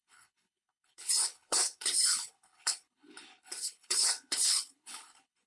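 Steel spoon scraping roasted sattu flour out of a steel kadhai and knocking it onto a steel plate: a run of short, irregular scrapes and clinks after a brief pause near the start.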